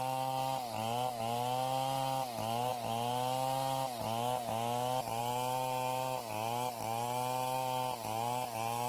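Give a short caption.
Chainsaw cutting through large timber.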